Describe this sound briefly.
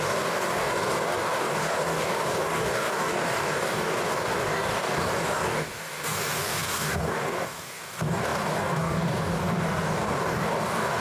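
Homemade turbocharger jet engine on a go-kart running hard with its afterburner lit: a high turbine whine that rises and levels off, under a loud steady rushing exhaust.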